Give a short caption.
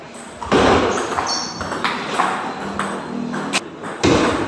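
Table tennis ball being hit back and forth in rallies, with sharp clicks off the paddles and bounces on the table, each click ringing briefly in the hall. The players use long-pimple rubber.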